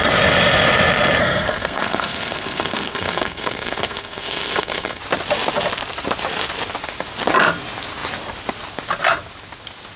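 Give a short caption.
Canister gas stove burning under a metal kettle as the water heats.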